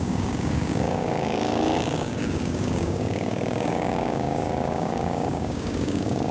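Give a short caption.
Onboard sound of a Mirage 250 cruiser motorcycle riding among a pack of motorcycles. Its engine rises in pitch several times as it accelerates through the gears, with short breaks between the rises.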